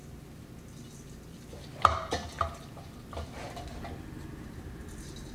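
Garlic salt shaker being shaken and tapped over chicken: a handful of light clicks and knocks with a short ring, about one and a half to three seconds in, over a low steady room hum.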